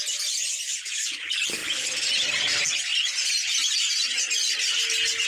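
A flock of budgerigars chattering, a dense, continuous high twittering.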